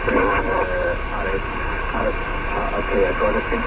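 A voice received in single-sideband on the 6-metre band through a ham radio's speaker. The audio is narrow and thin, cut off above about 3 kHz, with a steady hiss under it.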